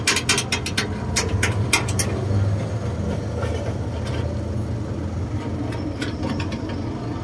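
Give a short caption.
Road traffic running steadily.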